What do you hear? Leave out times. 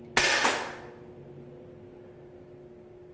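A single shot from a UK-spec, low-power Air Arms air rifle.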